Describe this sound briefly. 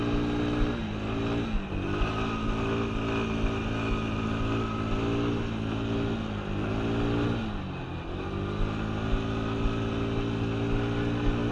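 Yamaha Breeze 125 ATV's single-cylinder engine running under throttle while the quad is ridden. Its note holds steady.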